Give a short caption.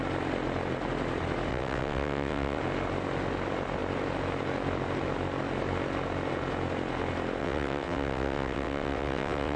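Small aircraft's engine and propeller running steadily at cruise, heard from on board, with a constant rush of air.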